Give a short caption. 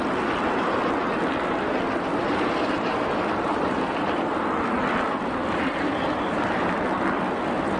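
A field of NASCAR Modified race cars' V8 engines running on the track, heard from the grandstand as one steady, continuous blended engine noise.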